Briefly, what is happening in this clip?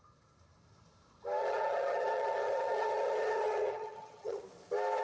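Steam locomotive whistle sounding a chord of several steady tones.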